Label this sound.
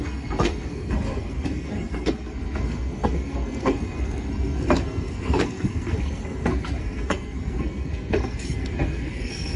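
electric train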